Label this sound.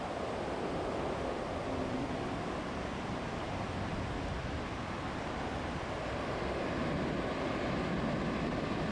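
ocean waves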